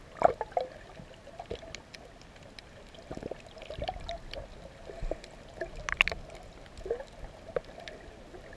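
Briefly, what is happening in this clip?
Muffled underwater sound of water moving and gurgling around a submerged camera, with scattered sharp clicks and pops.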